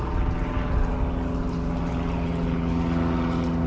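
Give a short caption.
Motorboat engine running as a steady drone.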